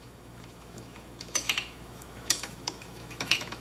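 Small metal clicks and taps of parts being handled as the valve body and its parking rod are worked into place in a 32RH automatic transmission case, scattered and more frequent in the second half.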